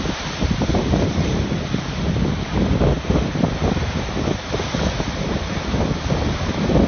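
Atlantic Ocean waves surging and crashing against dark shoreline rocks, water churning and spilling back in a continuous uneven wash. Wind buffets the microphone, adding a low rumble.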